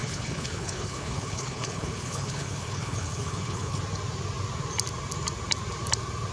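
Steady low background rumble with a faint steady hum and scattered short, sharp ticks that come more often in the second half.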